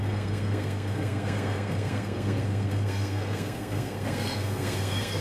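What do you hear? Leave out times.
M62 diesel locomotive running steadily under load with a deep constant drone, heard from inside the cab, with the wheels rolling on the rails.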